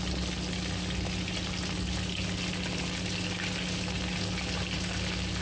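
Breaded fish shallow-frying in hot oil in a frying pan: steady, dense sizzling and crackling that starts abruptly just after the beginning, with a low steady hum underneath.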